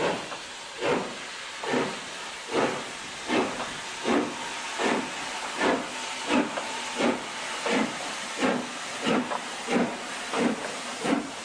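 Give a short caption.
Southern Railway S15 class 4-6-0 No. 825, a two-cylinder steam locomotive, starting its train away.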